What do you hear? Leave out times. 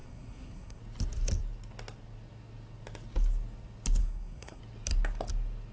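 Computer keyboard keystrokes and mouse clicks in four short clusters, some with a dull thud on the desk, over a steady low electrical hum.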